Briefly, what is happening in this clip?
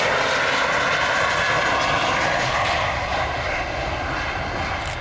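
Boeing 737 jet airliner's turbofan engines at takeoff thrust, heard during the takeoff roll and lift-off.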